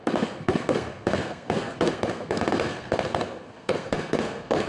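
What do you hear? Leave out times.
Fireworks display.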